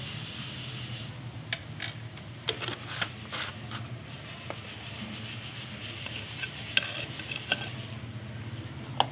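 Metal ladle stirring meat and spices in a clay pot, scraping and knocking irregularly against the pot from about one and a half seconds in, over a steady low hum.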